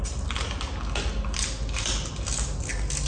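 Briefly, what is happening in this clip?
Plastic transfer film crinkling and crackling as it is handled and peeled back while a textured vinyl overlay is pressed down by hand onto a car's rear spoiler: many small irregular crackles and clicks, over a low steady hum.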